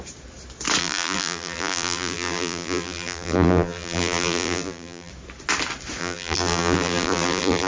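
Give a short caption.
Baked, dyed gym chalk being crushed: bursts of crunchy, flaky crumbling at irregular intervals with short pauses between.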